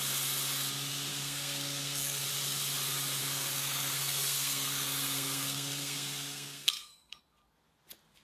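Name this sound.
workshop machinery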